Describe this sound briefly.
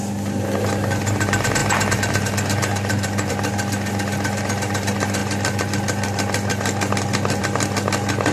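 Electric sewing machine running steadily while it does free-hand machine embroidery, its motor humming under a rapid, even patter of needle strokes.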